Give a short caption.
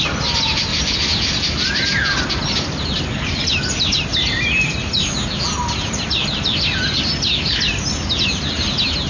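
A colony of weaver birds chattering.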